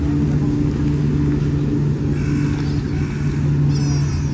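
A steady low mechanical hum, with a few short high-pitched calls about two and a half and three and a half seconds in.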